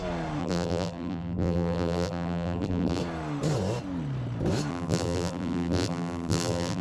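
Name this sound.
ATV engine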